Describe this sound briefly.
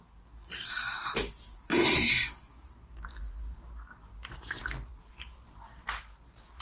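Spoon working through a passion fruit and dragon fruit mixture in a gold bathtub-shaped bowl.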